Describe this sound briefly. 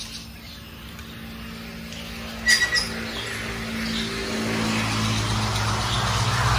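Birds chirping in the background, with scattered faint clicks.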